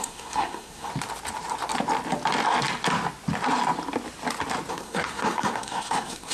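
Knife cutting and prying through the shell of a raw crayfish (southern rock lobster), an irregular run of cracking clicks and crackles as the tail is separated from the body.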